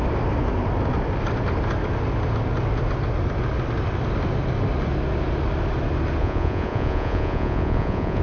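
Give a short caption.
Steady vehicle noise, as heard while travelling along a road: an unbroken engine and road rumble, heaviest in the low end, with no pauses or sudden events.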